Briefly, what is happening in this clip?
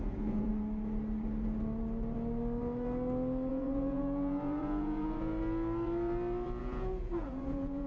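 Porsche 981 Cayman's 2.7-litre flat-six, fitted with an IPD intake plenum and a Soul Performance cat-back exhaust, running hard on track as heard from inside the cabin.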